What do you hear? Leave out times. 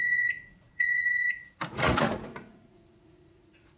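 Microwave oven ending its cycle.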